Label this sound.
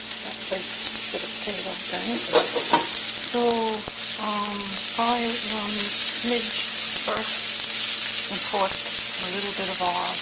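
frying food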